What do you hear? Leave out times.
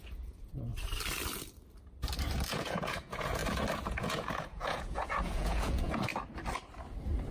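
Clear plastic blister packaging being handled and pulled open to take out an irrigation timer.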